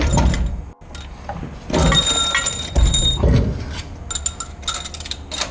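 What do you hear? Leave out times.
Metal-on-metal clanks, knocks and short metallic rings from tools and parts on a V8's bared cylinder head as it is worked loose for removal.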